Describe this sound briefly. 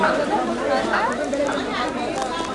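Many people talking at once with no single voice standing out: the chatter of a busy market crowd of shoppers and vendors.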